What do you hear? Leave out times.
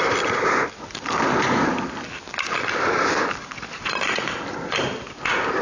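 Aviation tin snips cutting a thin sheet-metal repair patch by hand.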